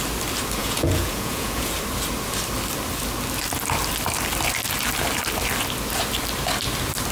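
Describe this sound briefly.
Wooden spoon stirring and scraping a thick chili-paste seasoning in a ceramic bowl, with small clicks against the bowl.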